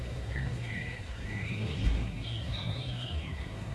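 Small songbirds chirping and twittering, a run of short high chirps, over a steady low rumble, with one dull thump about two seconds in.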